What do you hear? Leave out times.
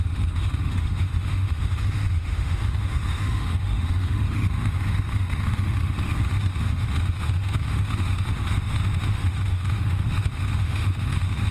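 Motorcycle engine heard from on board, running at low speed.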